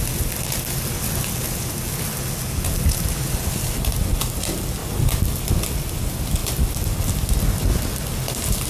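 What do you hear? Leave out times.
Matsusaka wagyu steak sizzling on a wire grill over charcoal, with scattered small pops and crackles.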